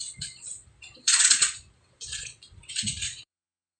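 Metal hand tools clattering and scraping as they are taken from a hanging tool holder: a few short rattles, the loudest about a second in, stopping abruptly after about three and a half seconds.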